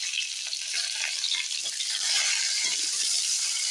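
Freshly added chopped onion and potato pieces sizzling in hot oil in a metal kadai, with a spatula scraping and knocking against the pan as they are stirred.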